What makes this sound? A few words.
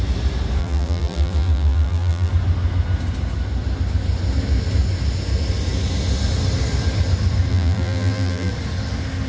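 train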